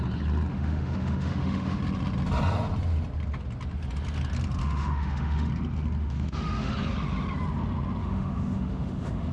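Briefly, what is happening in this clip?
Chevrolet C10 drift truck's 6.0-litre V8 running and being revved, its pitch rising and falling several times.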